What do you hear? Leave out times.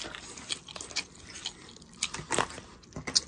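Close-up eating: chewing a mouthful of seafood paella.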